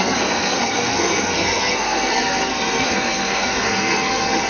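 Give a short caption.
Parkside PBTS 370 B2 belt and disc sander running steadily on its 370 W induction motor.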